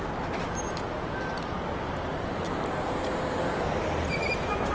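City street traffic: a steady wash of passing vehicles and road noise.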